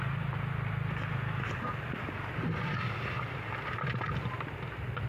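Hands scraping and patting dry, stony soil, with scattered small clicks of pebbles and grit. A steady low hum runs underneath.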